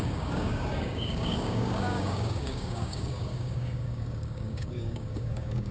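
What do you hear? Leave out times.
A vintage car engine idling in a steady low rumble, with indistinct voices of people around it.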